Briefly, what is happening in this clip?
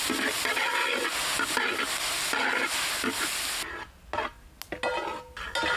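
Sliced shallots and onions sizzling in hot coconut oil in a large metal uruli while a long-handled ladle stirs and scrapes them against the pan.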